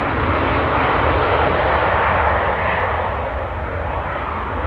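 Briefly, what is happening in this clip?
Private jet's engines running with a steady roar that slowly fades as the jet moves away down the runway.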